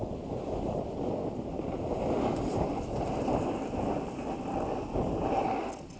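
Wind buffeting an action camera's microphone while its wearer rides downhill on a ski slope, a steady rumbling rush with a hiss of snow sliding underfoot. It eases briefly near the end.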